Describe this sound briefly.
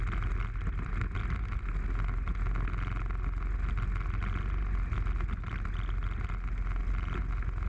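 Four-stroke single-cylinder 420 cc racing kart engine running hard, heard onboard with rushing wind.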